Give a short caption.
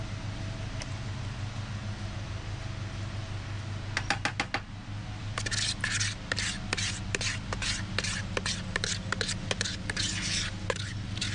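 Thick clay slip pouring from a plastic bucket into a cloth-lined bucket.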